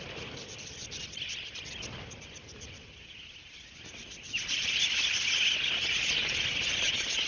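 A large flock of budgerigars chirping and chattering, a continuous high twittering that becomes much louder about halfway through.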